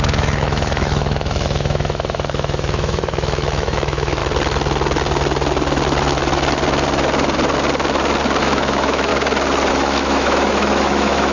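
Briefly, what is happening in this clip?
Helicopter running close and loud.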